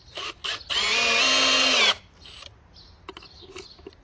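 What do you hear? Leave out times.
Makita XFD13 18V brushless cordless drill driver driving screws into a wood block.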